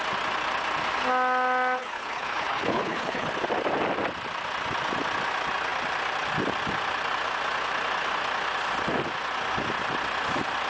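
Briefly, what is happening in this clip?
Heavy truck diesel engines idling steadily in a line.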